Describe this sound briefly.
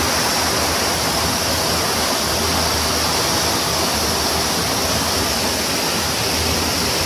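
Muddy floodwater rushing in a torrent along a roadside channel.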